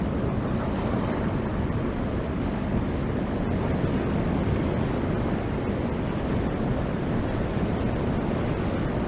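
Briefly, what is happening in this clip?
Steady rush of surf breaking on the shore, swelling a little now and then, with wind on the microphone.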